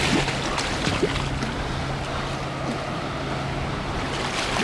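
Hooked nurse shark splashing at the surface beside a boat, a few sharp splashes in the first second or so. Steady wind and water noise with a low steady hum underneath.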